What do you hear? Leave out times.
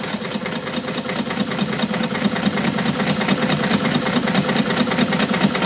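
Weeden No. 34 toy steam engine running fast, a rapid, even clatter of its moving parts and the belts and line shaft of a tin toy workshop it drives.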